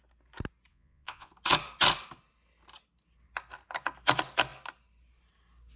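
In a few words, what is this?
drill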